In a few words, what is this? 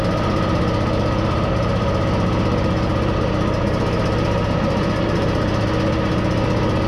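skid steer engine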